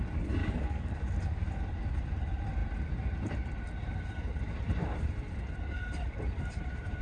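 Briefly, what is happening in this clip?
JR West 207 series 1000-subseries electric train running at speed, heard from the driver's cab: a steady rumble of wheels on rail with a faint steady whine on top.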